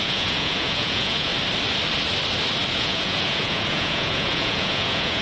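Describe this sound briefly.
Snack-pellet production line with a twin-screw extruder running.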